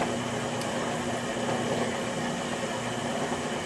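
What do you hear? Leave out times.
Potter's wheel motor running with a steady, even hum under a constant hiss as a clay bottle form spins on the wheel.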